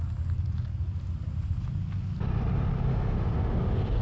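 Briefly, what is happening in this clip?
Wind buffeting the action-camera microphone and tyres rumbling as a bicycle is ridden.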